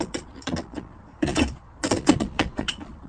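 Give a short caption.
Irregular metallic clicks and clatter of hands working at a flooded lead-acid start battery's terminal hardware and cables, coming in short clusters.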